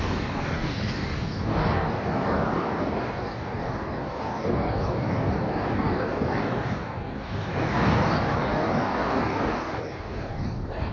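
Airflow rushing over the microphone of a camera carried by a paraglider pilot in flight, a loud steady buffeting that swells twice.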